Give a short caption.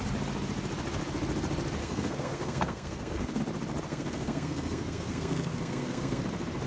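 Kamov coaxial-rotor helicopter hovering, its rotors and engines running steadily with a pulsing low drone while it holds a shipping container on a long sling line beneath it.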